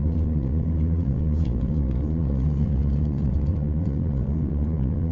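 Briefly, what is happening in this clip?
Inside the cabin of a Boeing 737-8 MAX during the takeoff roll and lift-off.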